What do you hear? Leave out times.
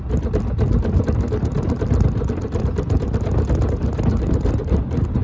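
Mobility scooter rolling across a bridge deck: a steady rumble and rattle from its wheels and motor.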